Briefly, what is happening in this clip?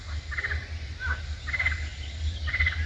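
Frogs calling from the lake in a dense chorus of short, overlapping croaks, over a low steady rumble.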